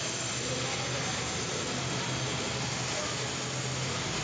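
Twin-engine jet airliner's engines running: a steady rushing noise with a high whine above a low hum.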